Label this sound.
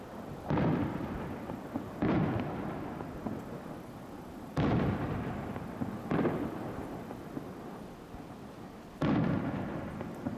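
fireworks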